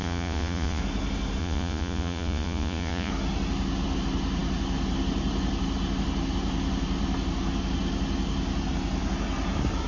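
Mercedes-AMG GT S's 4.0-litre twin-turbo V8 idling steadily.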